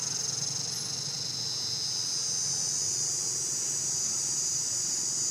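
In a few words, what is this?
insects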